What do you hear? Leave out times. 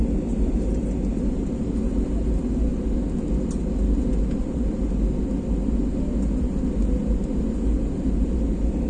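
Cabin noise of an Airbus A320-family airliner taxiing: the jet engines at low thrust and the wheels rolling give a steady low rumble with a constant hum.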